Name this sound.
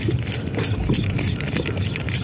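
fishing reel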